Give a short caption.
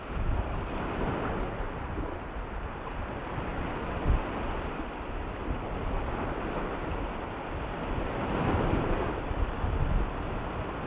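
Wind and the rushing of choppy, wind-driven sea water past a ferry. The rushing swells and fades irregularly.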